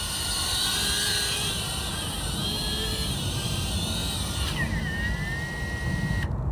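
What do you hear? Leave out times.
Small quadcopter drone's motors and propellers whining, the pitch wavering up and down as it manoeuvres.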